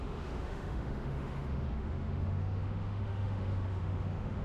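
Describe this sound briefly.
Steady city street traffic.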